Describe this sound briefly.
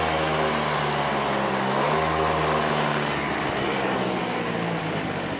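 Yamaha Passola SA50 moped's small two-stroke engine running.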